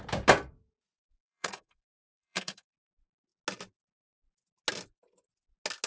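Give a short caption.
Rusty metal parts of a vintage bike pump dropped one at a time into an empty plastic tub.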